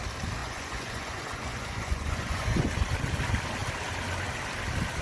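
Flowing stream water, a steady rushing hiss, with an irregular low rumble underneath.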